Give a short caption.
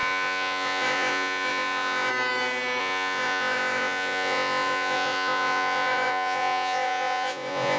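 Delta benchtop thickness planer running loud and steady.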